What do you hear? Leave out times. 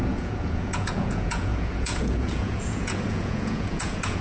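Scattered small sharp clicks and ticks, about ten, irregularly spaced, as a small screwdriver works the metal screw terminals of a switching power supply to clamp a power cable's wires. A low steady hum underneath.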